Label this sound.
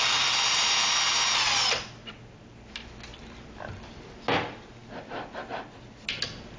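cordless drill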